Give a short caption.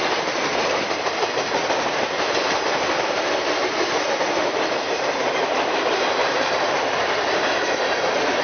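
Steel wheels of freight cars, covered hoppers and refrigerated boxcars, rolling past at speed on the rail: a steady, unbroken rolling noise with clickety-clack of wheels crossing rail joints.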